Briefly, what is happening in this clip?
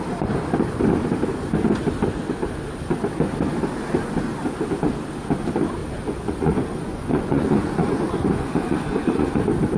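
Distant fireworks barrage: a rapid, unbroken stream of bangs and pops blurring into a low rumble.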